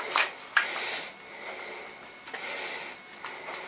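Aluminium foil takeaway container crinkling and clicking as dough is pressed into it by hand, with a few sharp crackles in the first second or so, then softer rubbing.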